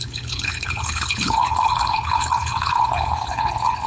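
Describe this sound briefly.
Red wine pouring from a bottle through a pour spout into a wine glass.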